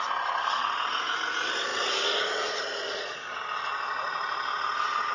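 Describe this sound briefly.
8x8 scale RC trial truck driving over rocks and dirt.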